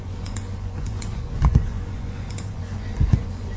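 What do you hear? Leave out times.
Irregular clicks of a computer mouse and keyboard, at an uneven pace, over a low steady hum, with a few soft low thumps.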